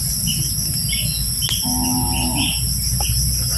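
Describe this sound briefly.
Steady, high-pitched insect chorus with a faint pulsing trill.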